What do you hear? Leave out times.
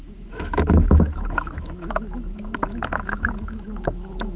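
Underwater sound picked up by a camera in the water as swimbait lures are pulled past.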